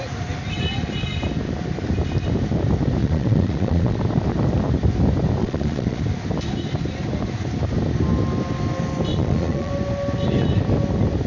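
Loud, steady rumble of a vehicle's engine and road noise while moving along a street. A steady tone is held for about three seconds near the end.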